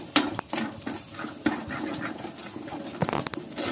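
A hand squishing and mixing pork pieces with ground spices and vinegar in a clay pot, making irregular wet squelching and splashing.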